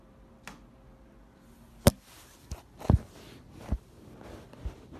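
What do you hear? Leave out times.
Handling noise from the recording phone: faint room hum.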